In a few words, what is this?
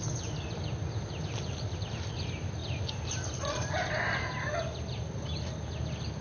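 rooster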